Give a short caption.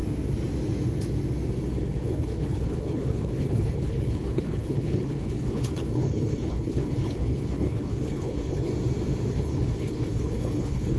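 Steady low rumble of a passenger train running at speed, heard from inside the carriage: wheels on rails and running noise at an even level, with a few faint ticks.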